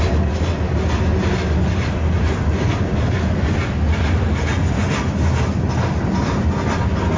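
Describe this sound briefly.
Freight train passing close by: a heavy low rumble with rapid wheel clatter over the rail joints.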